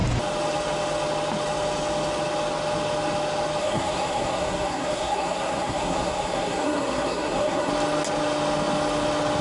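A steady machine-like hum with a few constant tones; a second, lower tone joins about six and a half seconds in, and there is one sharp click a little after that.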